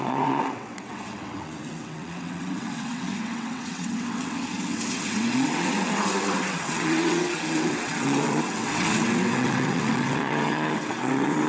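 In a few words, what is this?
car engine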